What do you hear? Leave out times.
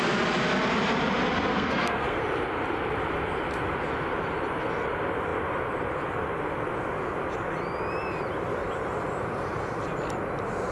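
Airbus A380's four turbofan engines at take-off power as it climbs out overhead.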